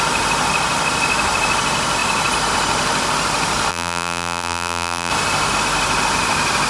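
Steady faint hiss of background room tone with a thin high whine running through it; no distinct event.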